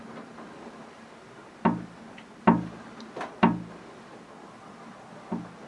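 Four hollow, wood-like knocks, irregularly spaced, starting about two seconds in, the last one weaker, near the end.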